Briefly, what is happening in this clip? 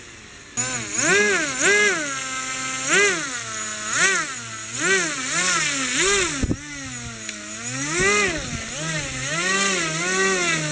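Homemade RC airboat's electric motor and propeller revving up and down in quick swells as the throttle is worked.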